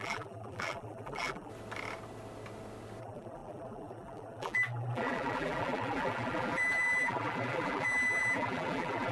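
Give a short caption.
Sharp microwave oven: a string of about seven short beeps as its buttons are pressed.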